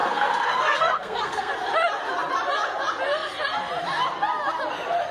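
A roomful of students laughing and exclaiming together, starting suddenly and loud, with excited chatter mixed in.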